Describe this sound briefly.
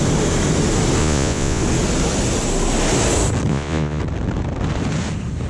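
Loud rushing wind on the camera's microphone.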